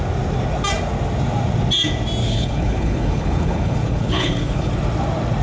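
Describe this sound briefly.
A convoy of buses and trucks driving past close by, engines running.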